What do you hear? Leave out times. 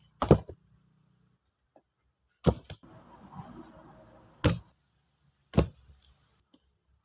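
Heavy wooden logs being dropped and knocked into place on a row of logs on the ground.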